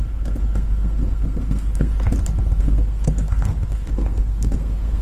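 Computer keyboard typing: quick, irregular key clicks.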